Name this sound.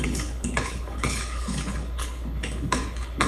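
eating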